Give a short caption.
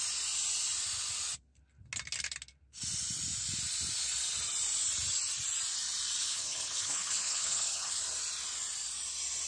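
Aerosol can of rubberized undercoating spraying in two long, steady hisses.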